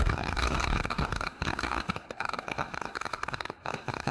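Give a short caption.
Fireworks going off close by: a dense run of rapid crackling pops.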